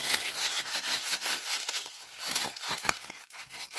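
Small plastic packet crinkling as it is handled and opened: a dense run of irregular crackles and rustles.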